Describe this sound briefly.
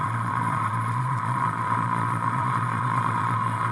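The inboard engine of an MB Sports B52 wakesurf boat running at a constant speed, an unchanging drone, mixed with the rush of the wake water behind the stern.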